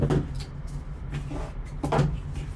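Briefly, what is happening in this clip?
A hard plastic graded-card slab and its foam-lined box being handled.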